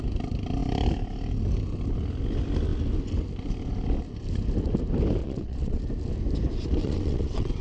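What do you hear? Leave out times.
Yamaha Grizzly 700 quad's engine running as it rides along a sandy dune track, with wind buffeting the microphone.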